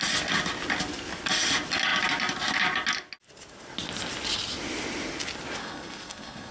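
Threaded ring of a DT Swiss hub being unscrewed by hand from the hub shell: light metallic clicks and clinks for about four seconds, cutting off abruptly, then only a faint hiss.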